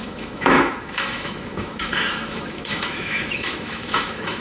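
Scattered sharp clicks and cracks of crab-leg shell being snapped and picked apart by hand, about five or six in all, with one louder knock a little over half a second in.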